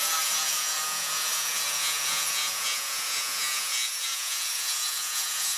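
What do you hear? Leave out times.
A grinder running steadily against Bondo body filler on a rotted rocker panel, a loud continuous rasp with a faint steady whine. It is grinding through thick filler to reach solid metal underneath.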